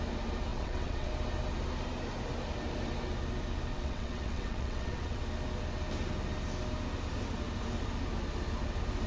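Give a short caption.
Concrete mixer truck running as it reverses slowly, a steady deep rumble echoing in a large hall.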